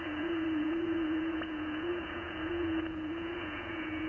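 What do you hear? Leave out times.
Shortwave receiver audio on the 30 m band.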